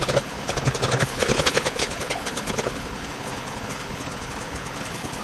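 Scissors cutting through folded cloth: a quick run of crisp snips in the first half, then only faint room tone.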